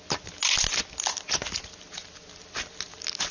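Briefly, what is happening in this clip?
Slime being poked, stretched and squeezed by hand: sticky crackling and small popping clicks as it pulls apart and air pockets burst.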